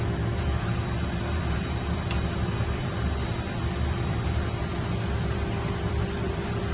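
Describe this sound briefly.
Steady low electrical hum with a constant thin tone above it, the sound of mains-powered equipment running.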